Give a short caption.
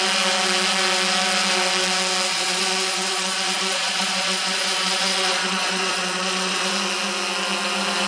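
The DJI S1000 octocopter's eight electric motors and propellers running steadily in flight, heard close up from the camera slung beneath it: a continuous whine of many stacked tones over a hiss.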